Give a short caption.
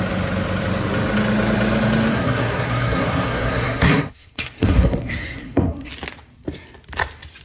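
John Deere 2038R compact tractor's three-cylinder diesel running steadily.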